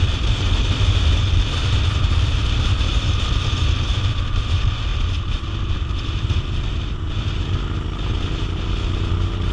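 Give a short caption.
Wind rushing over the microphone of a camera on a moving motorcycle, with the motorcycle's engine running underneath, its note rising and falling slightly now and then.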